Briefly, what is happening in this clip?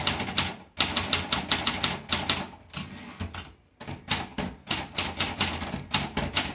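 Robotron Cella manual portable typewriter being typed on: runs of rapid key clacks as the typebars strike the platen, broken by a few short pauses.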